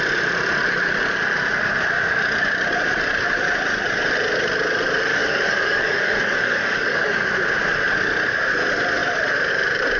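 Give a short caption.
Go-kart engine running continuously, heard from on board the kart, its pitch rising and falling with the throttle through the corners.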